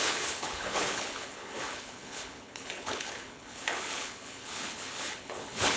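Gift wrapping paper rustling and tearing in a run of uneven bursts as presents are unwrapped, with a louder burst near the end.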